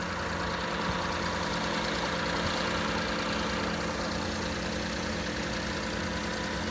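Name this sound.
truck engine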